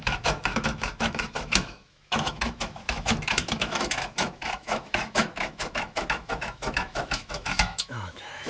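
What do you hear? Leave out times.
A few knocks and thumps.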